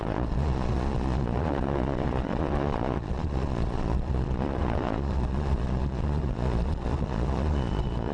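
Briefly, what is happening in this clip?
A 90 hp outboard motor pushing a bass boat at high speed, running steadily through a top-speed run, with wind buffeting the microphone.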